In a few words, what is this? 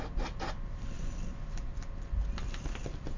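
paintbrush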